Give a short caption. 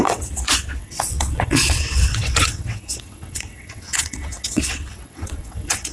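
Clear crystal mud slime stuck to the floor being peeled and pulled by fingers.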